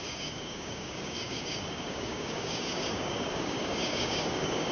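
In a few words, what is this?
cricket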